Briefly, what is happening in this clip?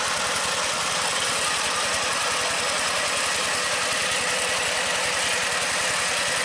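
Single-cylinder diesel engine of a two-wheel hand tractor running steadily with a knocking beat while tilling a rice paddy.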